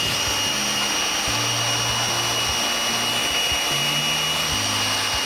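Makita 18V cordless drill running steadily with a high whine, spinning an engine valve chucked by its stem while a strip of 80-grit sanding paper rubs against it, sanding off carbon deposits.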